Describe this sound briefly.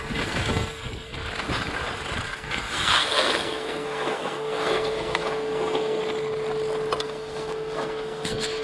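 Skis hissing and scraping over packed snow through a run of turns, with wind rushing over the microphone.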